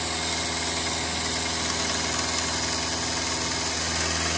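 Carbide-insert cutter (APKT inserts) on a Bridgeport-type mill taking a steady cut across a 4140 heat-treated steel shaft, with the cutter vibrating, alongside the hiss of an air blast on the cut.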